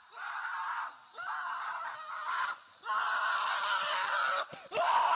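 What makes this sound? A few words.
scream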